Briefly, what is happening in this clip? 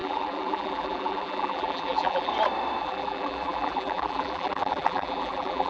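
Cab interior of a Land Rover Defender 90 TD5 on the move: its five-cylinder turbodiesel runs steadily at cruising speed under a constant drone of road and wind noise.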